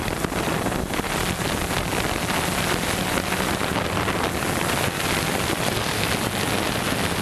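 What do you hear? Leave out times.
Multirotor drone's electric motors and propellers running steadily, heard from the drone's own onboard camera, a constant hum with low steady tones under a rush of wind over the microphone.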